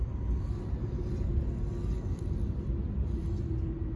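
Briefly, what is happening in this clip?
WPL C34 RC crawler's small electric motor and gears whining, the pitch wavering as the throttle changes, over a steady low rumble.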